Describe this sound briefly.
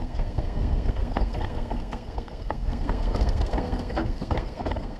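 Full-suspension mountain bike descending fast on a dirt trail: tyres running over dirt and stones, with frequent rattles and knocks from the bike over bumps. Wind buffets the microphone throughout as a steady low rumble.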